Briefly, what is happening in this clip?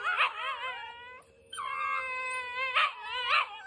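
Two Shiba Inus yowling at each other with teeth bared: high, wavering drawn-out cries in three long stretches.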